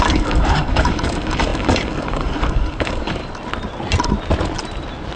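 Mountain bike rattling and clattering over a rough dirt trail in irregular knocks, with wind rumbling on the camera's microphone. Both ease off as the bike slows.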